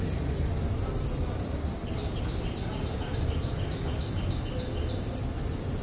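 A small bird chirping a quick run of short, high notes, about four a second, from about one and a half seconds in to about four and a half seconds in, over a faint low hum.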